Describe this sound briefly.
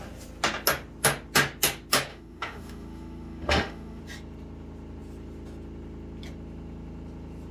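Hammer blows.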